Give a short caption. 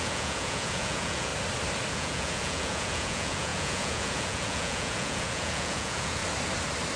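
River rapids rushing over rock ledges: a steady, unbroken wash of white water.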